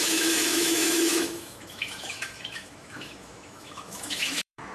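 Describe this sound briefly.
Hot vinegar water poured from a glass electric kettle splashing into a kitchen sink drain.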